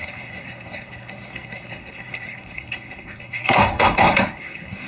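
Red plastic food container being handled over the pan. About four seconds in, a quick run of four sharp plastic clicks and knocks sounds over a faint hiss, with two softer knocks shortly after.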